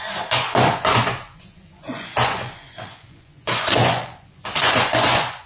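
Stamping supplies being picked up and handled: a run of short knocks, clacks and rustles, the loudest about four seconds in.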